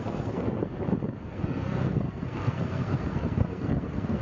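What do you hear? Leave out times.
Wind rushing over the microphone of a camera moving fast down an asphalt road, with a steady rolling road rumble beneath it.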